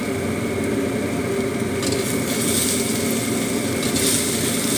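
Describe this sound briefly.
Scrambled egg frying in a hammered wok, a steady sizzle over a constant low mechanical hum.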